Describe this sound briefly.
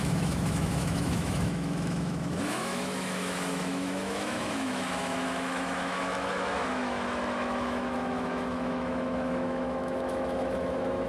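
Two drag cars, a Fox-body Ford Mustang and a 1930s coupe.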